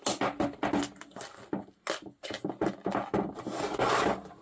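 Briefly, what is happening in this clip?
Hard plastic toy pieces clicking, tapping and rattling as they are handled and pushed into place, in an irregular run of sharp knocks.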